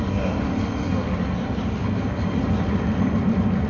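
A steady, loud low rumbling drone in a dance score, growing slightly stronger toward the end, with no clear beat.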